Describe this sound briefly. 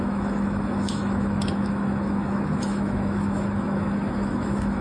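A thin blade scoring lines into a bar of soap: light, crisp ticks and scratches at irregular intervals, over a steady low hum.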